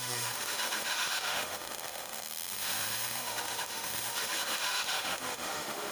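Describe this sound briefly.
Bajaj Sunny's small two-stroke scooter engine being revved up and down again and again, the rear wheel spinning free on the stand.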